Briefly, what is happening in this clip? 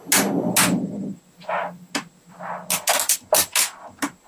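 Small magnetic metal balls clicking and clacking as rows of them snap together and are pressed into place, in quick clusters of sharp clicks. A few short rattling rushes come in between, as the rows are slid and stacked.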